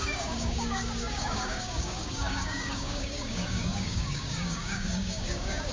Guanhai Blvd., Bali Dist. - Children's playground
Cicadas cry, Traffic Sound, hot weather, Children's playground
Sony PCM D50+ Soundman OKM II